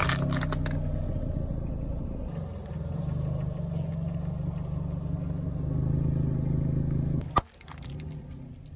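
A car tyre rolls over an aluminium drink can, crunching it flat in a quick run of crackles at the start, over the low steady rumble of the car's engine. Near the end a single sharp bang is followed by brief crackling as the tyre crushes another object.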